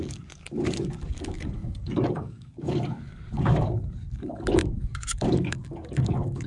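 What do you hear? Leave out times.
Small waves slapping against the hull of an aluminium jon boat, with wind buffeting the microphone in uneven surges and scattered light knocks and clicks.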